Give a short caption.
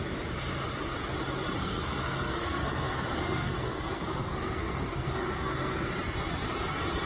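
Boeing 747 freighter's jet engines running at taxi power as it taxis past: a steady jet rush with a high whine.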